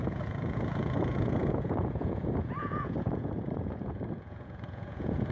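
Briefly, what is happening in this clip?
Steady rumble of a moving vehicle with wind noise on the microphone.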